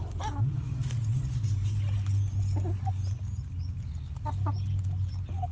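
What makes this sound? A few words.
chicken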